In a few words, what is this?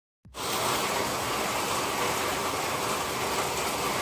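rain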